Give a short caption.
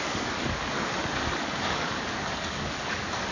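Strong, gusting storm wind rushing through trees, buffeting the microphone with uneven low rumbles.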